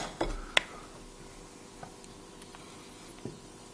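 Metal cutlery clinking against a ceramic plate: three sharp clinks in the first second, the first the loudest. After that only a faint steady hum and a couple of light ticks.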